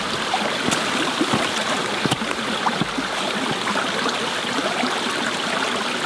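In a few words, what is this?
stream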